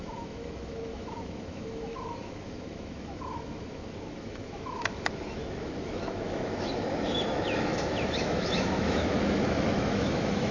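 A bird calls in short, rising notes about once a second, with two sharp clicks about four and a half seconds in. In the second half, the idling engine of a stopped truck grows louder while higher bird chirps sound over it.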